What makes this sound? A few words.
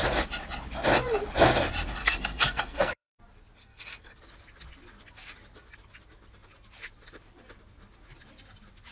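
eating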